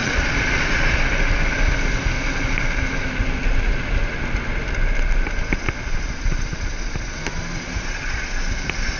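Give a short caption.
Riding noise on a moped over wet asphalt.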